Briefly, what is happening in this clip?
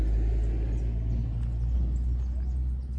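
A road vehicle passing.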